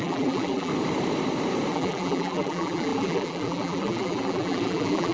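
Radial piston engines of a vintage four-engine propeller bomber running steadily on the ground: a loud, even drone that starts and stops abruptly.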